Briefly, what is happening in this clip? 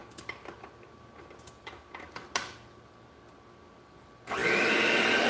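Small plastic clicks and taps as beaters are fitted into an electric hand mixer.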